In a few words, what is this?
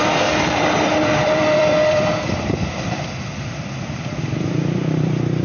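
train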